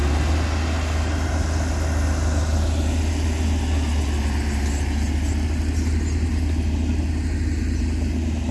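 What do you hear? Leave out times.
Diesel engines of small crawler bulldozers and dump trucks running together in a steady low drone.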